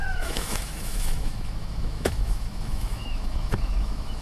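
A long-handled hand hoe chopping into grassy soil. It strikes three times, about a second and a half apart, digging ground for planting cassava.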